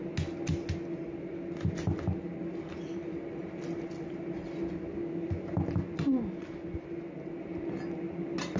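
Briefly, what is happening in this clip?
Chef's knife cutting up a crispy whole fried chicken on a plastic cutting board.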